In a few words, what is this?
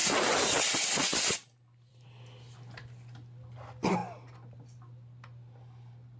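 spray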